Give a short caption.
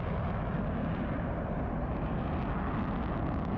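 Fighter jets flying over in formation, their engine roar loud throughout.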